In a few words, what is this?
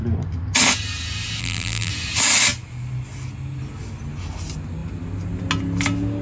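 gas hiss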